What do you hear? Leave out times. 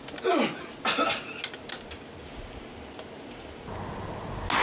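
Scattered sharp clicks and light knocks of a rifle being handled at a shooting booth.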